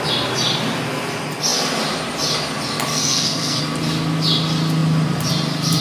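A bird chirping over and over, short falling calls about once or twice a second, over a low steady hum.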